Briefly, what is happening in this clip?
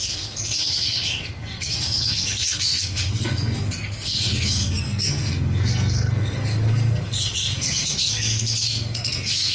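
A flock of small aviary birds chirping and chattering without a break, a dense high-pitched twittering of many overlapping calls.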